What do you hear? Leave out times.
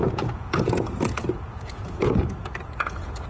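Wrench or ratchet working the 16 mm nuts on top of a front air-strut mount: irregular sharp metal clicks and clinks, a few at a time with short pauses, over a faint steady low hum.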